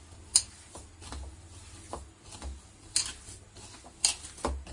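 Hand mixing grated boiled potato, cabbage, spices and rice flour in a bowl: faint mixing noises with a few sharp clicks, the loudest about half a second in.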